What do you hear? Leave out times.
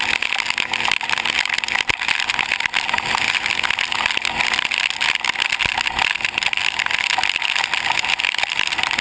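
Kawasaki KFX700 ATV riding steadily at speed on a wet paved road: a dense rush of wind and wet-tyre hiss over its V-twin engine running.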